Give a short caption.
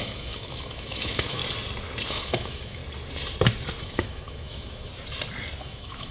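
Soaked rice being tipped from a plastic bowl into a metal pot of water, with light splashing and a few sharp knocks.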